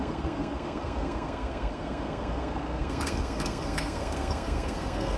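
A chef's knife taps sharply against a cutting board several times in quick succession, starting about three seconds in as carrot is cut into thin strips. Under it runs a steady low kitchen hum.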